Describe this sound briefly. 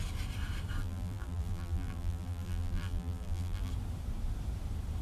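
Miniature wooden rolling pin rolling a tiny piece of dough on a flour-dusted wooden board.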